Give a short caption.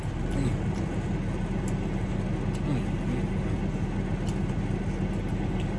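A parked semi-truck's engine idling, a steady low hum, heard inside the cab. Faint clicks of eating come over it here and there.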